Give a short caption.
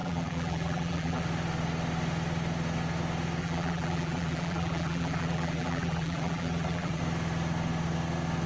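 Diesel engine of a Schwing Stetter SLM 2200 self-loading concrete mixer running steadily at a constant speed, a low, even hum that never changes.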